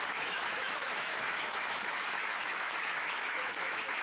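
Audience applauding steadily after a punchline.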